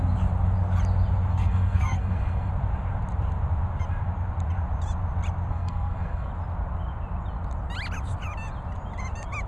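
Small dogs at play with a rubber ball: a few short, high squeaks, one about two seconds in and a cluster around eight seconds, over a steady low rumble.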